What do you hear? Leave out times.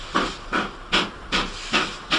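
Steam locomotive exhaust beats from a Great Western goods train working hard up Dainton bank: Hall class 4-6-0 No. 7905 Fowey Hall at the head, 5100 class 2-6-2T No. 4178 banking at the rear, their exhausts mingling. A steady, regular chuffing with a hiss of steam.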